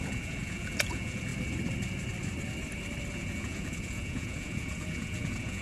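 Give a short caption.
A steady chorus of night insects (crickets) sings over a low, continuous rumbling noise from an arm working in shallow muddy water.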